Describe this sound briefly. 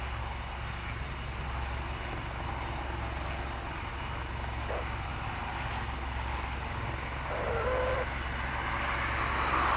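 Helicopter running nearby.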